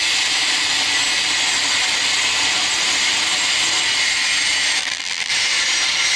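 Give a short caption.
Ryobi angle grinder cutting through the ends of a steel horseshoe.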